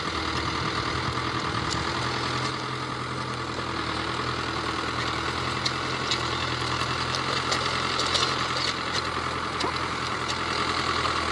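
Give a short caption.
Farm tractor engine running steadily while the tractor pulls a plough through a field.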